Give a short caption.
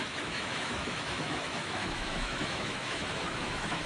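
Hailstones falling hard on pavement and parked cars, a dense, steady noise without a break.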